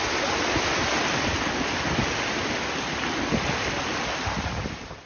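Wind buffeting the microphone over water rushing and splashing past a boat under way on choppy water. It cuts off abruptly about five seconds in.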